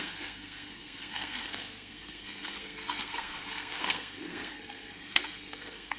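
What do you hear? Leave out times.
Thin plastic wrapping bag crinkling and rustling in irregular bursts as a vacuum cleaner attachment is pulled out of it.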